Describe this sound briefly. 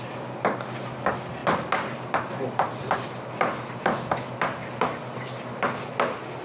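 Chalk writing on a blackboard.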